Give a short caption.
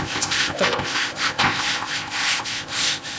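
Sponge scrubbing the inside wall of a large aluminium cooking pot in quick back-and-forth strokes, a rough rubbing scrape.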